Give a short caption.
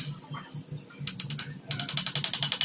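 A paintbrush sweeping crushed chicken bone on a concrete floor, with scattered scratches and small clicks.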